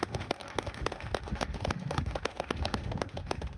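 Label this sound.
applause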